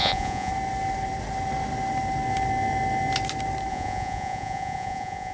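Airbus A321-231 jet airliner's IAE V2500 turbofan engines heard from the ground as it climbs away: a low rumble with a steady whine, slowly fading.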